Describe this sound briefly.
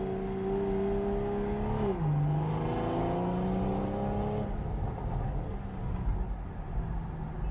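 BMW M340i's B58 turbocharged straight-six, breathing through a Milltek sport downpipe and full exhaust system, pulling through the gears. The pitch climbs under throttle and drops at each shift, several times over, with steady stretches between.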